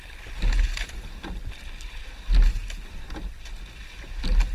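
Racing eight-oared rowing shell under way at about 30 strokes a minute: a rhythmic stroke about every two seconds, three in all, each a low thump with clicks and clunks of the oars in their oarlocks and the blades catching the water, over water rushing past the hull.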